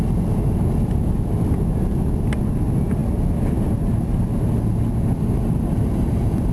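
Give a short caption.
Steady low rumble of jet engines and airflow, heard inside the cabin of an Airbus A330-200 on final approach with its flaps extended.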